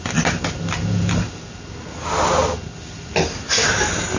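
Angry domestic cat hissing: a short breathy hiss about halfway through and more bursts near the end, with a few light clicks within the first second.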